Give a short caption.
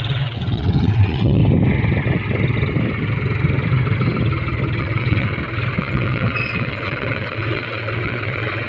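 John Deere tractor's diesel engine running as it works a front loader in sand.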